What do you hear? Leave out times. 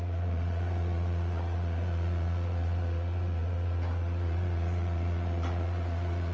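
Mustang skid steer engine running steadily while its six-way wedge wood splitter works ash rounds.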